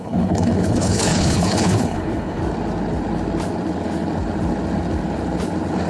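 Automatic car wash machinery heard from inside the car: water spraying and a rotating brush working over the windscreen, a steady wash of noise. Two louder hissing spells stand out, about half a second in and near the end.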